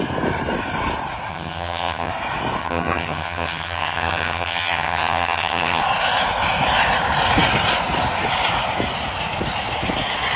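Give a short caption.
LNER A4 Pacific 60009 Union of South Africa sounding its chime whistle, several notes at once.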